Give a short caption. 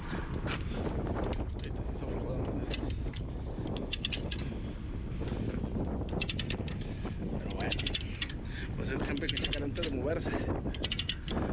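Ratchet load binders being worked on tie-down chains: many short metal clicks and chain clinks over a steady low rumble.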